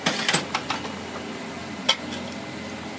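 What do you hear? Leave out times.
Sharp metallic clinks as a lathe's three-jaw chuck is loosened with a chuck key and a truck's spiral-bevel crown pinion shaft is taken out of it.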